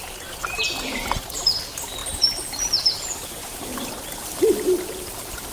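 Birds calling over the steady trickle of running water: several short high chirps in the first half, then two short low calls in quick succession about four and a half seconds in.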